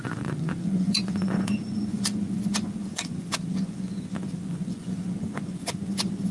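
Kitchen knife chopping leafy greens on a steel tray: scattered sharp clicks of the blade striking the metal, two louder ones about a second and three seconds in, over a faint low hum.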